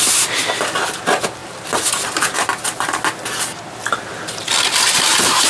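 Scissors cutting the strapping band on a cardboard shipping box, followed by cardboard and tape rustling and scraping as the box is handled, with a few sharp clicks.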